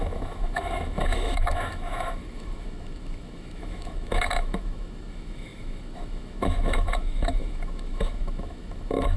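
Irregular scrapes and knocks close to the microphone as an action camera is carried and set down on rock, over a low wind rumble on the microphone.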